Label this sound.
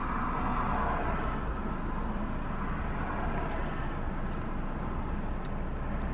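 traffic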